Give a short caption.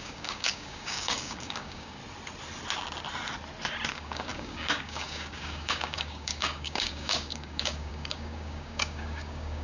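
Clear plastic shrink wrap being slit and peeled off a metal pellet tin: irregular sharp crackles and clicks, several of them loud.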